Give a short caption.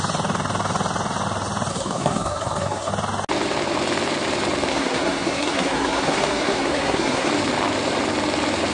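UH-1Y Venom helicopter running, its rotor and turbine engines making a steady, continuous noise.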